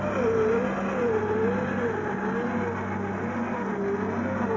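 Whine of an RC crawler's brushed electric motor and geared drivetrain, its pitch rising and falling about twice a second as the tyres spin on ice.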